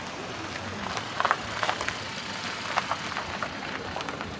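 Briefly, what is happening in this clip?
Outdoor street ambience.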